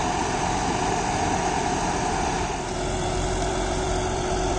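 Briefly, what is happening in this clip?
John Deere 5075E tractor's 2.9-litre common-rail diesel running steadily under load, driving a PTO rotary tiller that is chopping banana stalks into the soil.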